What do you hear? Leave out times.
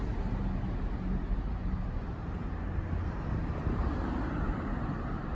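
Road traffic on a multi-lane city street.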